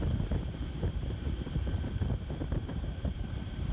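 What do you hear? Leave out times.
Small outboard motor running with the boat under way, with wind buffeting the microphone.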